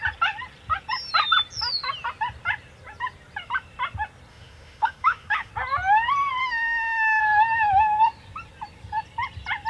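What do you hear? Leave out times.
Coyote vocalizations: a rapid run of high yips and barks.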